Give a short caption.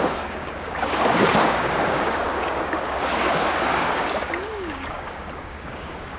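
Small waves washing over sand in shallow water at the shoreline, rising and falling in several surges.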